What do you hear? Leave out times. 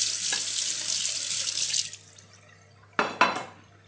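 Crockery and cutlery clinking together in short clusters.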